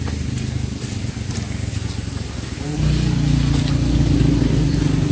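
An engine running steadily, growing louder and slightly higher about two and a half seconds in.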